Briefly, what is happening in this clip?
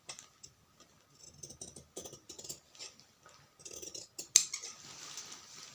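Large tailor's shears cutting through lining cloth along a chalked line, in runs of short crisp snips separated by pauses.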